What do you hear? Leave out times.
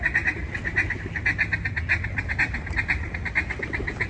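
Mallard duck call blown in a long, rapid chatter of short, even notes, a feed call to work ducks overhead.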